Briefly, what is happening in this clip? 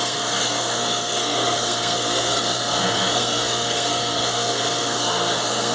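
Stihl RE 109 electric pressure washer running under load as it sprays foam through the lance.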